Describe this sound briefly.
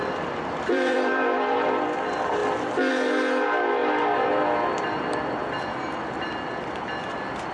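Diesel locomotive's multi-chime air horn sounding as the train approaches.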